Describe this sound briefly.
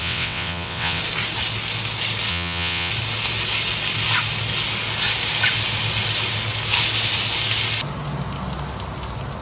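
Food sizzling and crackling in a hot frying pan as egg fries among stir-fried cabbage and is worked with a wooden spatula.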